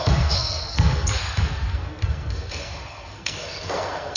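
Sneakers squeaking on a hardwood gym floor, briefly about a second in and again near the end, amid scattered thuds of feet and a ball on the floor.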